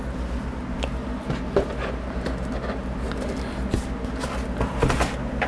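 Thick cardboard game boards being handled in and against a cardboard box: scattered light taps and scrapes over a steady low hum.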